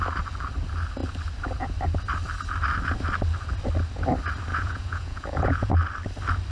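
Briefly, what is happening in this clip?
Onboard sound of an 81-litre wave windsurf board planing fast over chop: heavy wind rumble on the microphone, water hissing and spraying, and the board slapping on the waves.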